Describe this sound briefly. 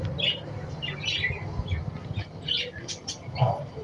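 Budgerigars chirping: short, high twitters in scattered clusters.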